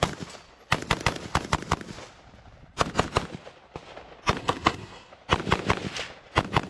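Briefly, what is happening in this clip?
Rapid gunfire from a firearm on a shooting range, fired in short bursts of several quick shots each, more than a dozen bursts with brief pauses between them.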